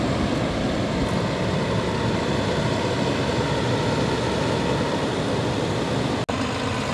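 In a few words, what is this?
water truck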